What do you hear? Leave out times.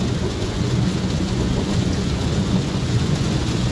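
Heavy rain on a vehicle, heard from inside the cabin.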